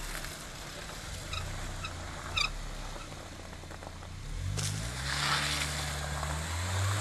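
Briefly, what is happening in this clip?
Mazda Miata's four-cylinder engine revving in the snow, the driver slipping the clutch: the revs rise and fall a few times.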